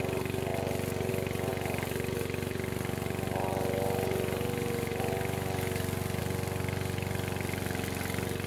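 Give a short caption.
Petrol engine of a Vigorun VTC55090 remote-control tracked mower running steadily under load as it cuts long grass.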